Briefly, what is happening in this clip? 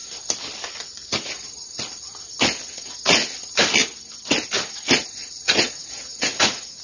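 Machete hacking through weeds and grass stems.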